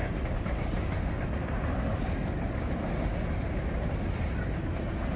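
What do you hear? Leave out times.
Covered hopper cars of a freight grain train rolling past close by: steady rolling noise of steel wheels on the rails, with clickety-clack over the rail joints.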